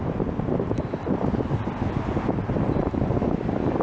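Wind buffeting the microphone over the rumble of passing cars and a long freight train rolling by.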